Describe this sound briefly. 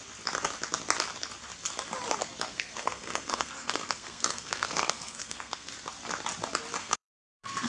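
Indistinct human voices talking in the background, mixed with frequent crinkling and clicking crackles.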